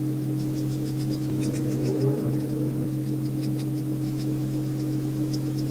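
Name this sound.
paintbrush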